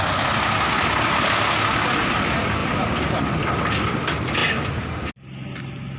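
A large truck passing close by, its engine and tyres loud and steady, until the sound cuts off suddenly near the end.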